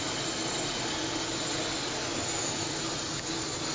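Steady machinery and airflow noise from a running film-coating line, mostly an even high hiss with a faint hum underneath.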